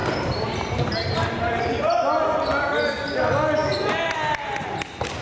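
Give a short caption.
Players' voices shouting and calling to each other across a reverberant sports hall, over running footsteps and short thuds of trainers on the wooden court floor.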